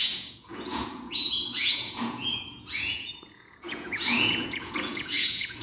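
Canaries chirping: short, high calls repeated about once a second.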